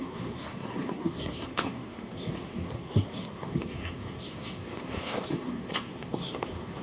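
Close-up eating sounds of people eating rice and pork by hand: soft chewing, lip smacks and fingers working rice, with scattered sharp clicks, the loudest about one and a half seconds in.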